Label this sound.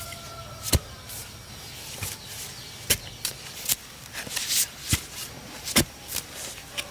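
chopping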